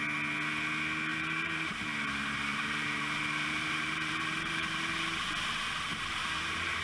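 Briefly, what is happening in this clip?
Kawasaki Ninja 650R's parallel-twin engine lapping a race track.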